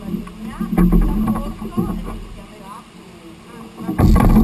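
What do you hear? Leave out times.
Canoe hull scraping and knocking over riverbed stones as it is hauled through shallow water, in loud irregular spells with quieter gaps between.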